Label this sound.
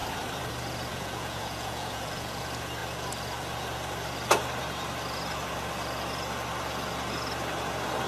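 car engine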